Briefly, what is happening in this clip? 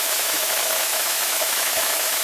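Underwater swimming-pool ambience picked up by a submerged camera.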